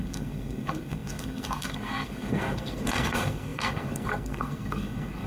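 Small hard-plastic Kinder Surprise toy pieces clicking and tapping as fingers with long nails handle them and fit them together; a cluster of louder clicks comes about three seconds in.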